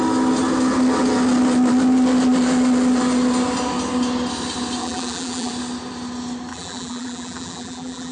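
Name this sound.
diesel locomotive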